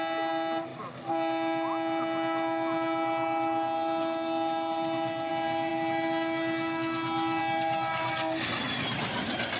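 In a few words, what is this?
train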